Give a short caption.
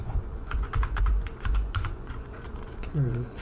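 Typing on a computer keyboard in bursts of rapid keystrokes.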